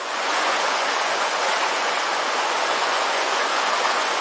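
Whitewater rapids of a narrow, rocky river rushing steadily, fading in over the first half second.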